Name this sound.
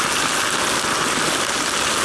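frying food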